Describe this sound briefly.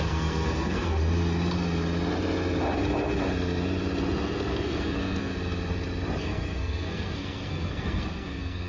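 Volkswagen Touareg's engine working hard under load as the SUV climbs a steep grassy slope, the revs rising and falling as the driver works the throttle.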